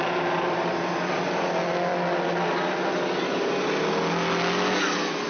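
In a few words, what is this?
truck engine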